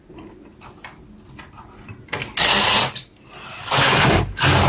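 Carriage of an Empisal 560KL knitting machine pushed by hand along the needle bed. After a few faint clicks it clatters and rattles in three loud bursts over the needles, starting about two seconds in.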